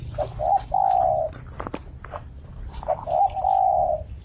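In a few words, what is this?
dove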